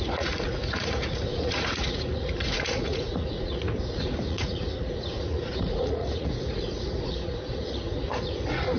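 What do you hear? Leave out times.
Scattered sharp knocks and taps of thin wooden poles being handled and set upright.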